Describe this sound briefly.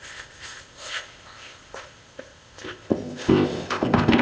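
A few faint rag-wiping swishes on the glued fabric edge.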